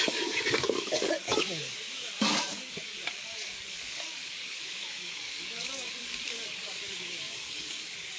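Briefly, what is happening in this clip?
Small onions and tomatoes sizzling as they fry in an aluminium pot.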